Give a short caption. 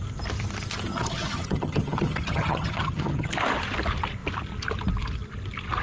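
Irregular knocks and clicks of handling on a fishing kayak, over a steady low rush of wind and water.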